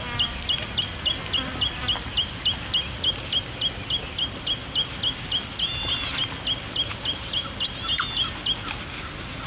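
A bird calling the same short high note over and over, about three or four a second, with a couple of longer arched notes mixed in, stopping about eight and a half seconds in. Faint, over low outdoor background noise.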